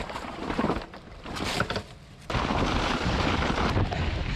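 Wind buffeting the microphone, a rushing rumble heaviest in the low end. It breaks off abruptly twice and then comes back loud and steady about two and a half seconds in.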